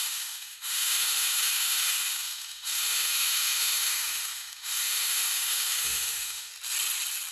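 Small brushed DC motor spinning the plastic gears of a clear gearbox, a loud whirring gear rattle that starts and stops in a steady cycle about every two seconds, each run carrying a faint whine that rises and then falls. The rhythm is the ESC switching the motor on for a second and off for a second under Arduino control.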